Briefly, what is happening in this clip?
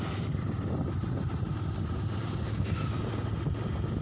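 Motorcycle running steadily while being ridden along a road, with the engine and wind buffeting the microphone.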